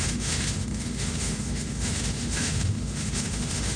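Basting brush working barbecue sauce onto a raw butterflied chicken in a disposable aluminium foil pan: soft, repeated brushing strokes with light crinkling.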